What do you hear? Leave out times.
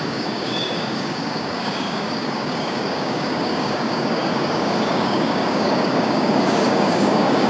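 Outdoor ambience.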